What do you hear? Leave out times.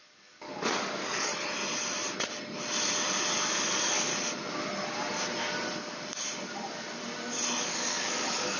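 Oxy-fuel gas torch burning with a steady hiss, its flame heating a bent chassis frame beam so the beam can be straightened.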